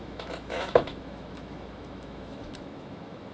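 Steady room hiss with a low hum that stops a little before two and a half seconds in, and a single sharp click about half a second in.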